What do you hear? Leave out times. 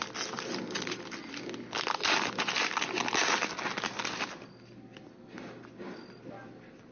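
Foil trading-card pack crinkling and tearing as it is ripped open.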